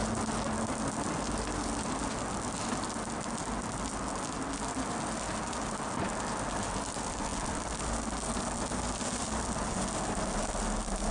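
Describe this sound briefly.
Bread toasting on a hot flat-top griddle with a steady frying sizzle, under a low steady hum, with a few sharp clicks along the way.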